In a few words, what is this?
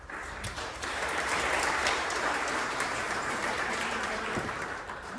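audience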